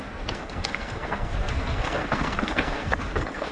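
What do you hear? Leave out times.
Mountain bike riding over a rough dirt trail: a constant low rumble of wind and trail buffeting the camera's microphone, with many quick clicks and rattles from the bike and tyres on loose stones.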